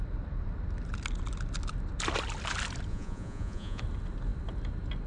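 An undersized hammour (grouper) released back into the sea: one short splash about two seconds in, after a few light clicks as it is handled.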